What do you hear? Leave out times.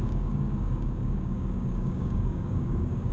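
In-cabin sound of a BMW M240i's turbocharged 3.0-litre straight-six cruising, a steady low rumble of engine and road noise.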